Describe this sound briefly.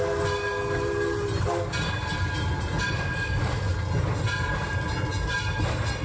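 Passenger train rolling along the track: a steady low rumble of the moving cars.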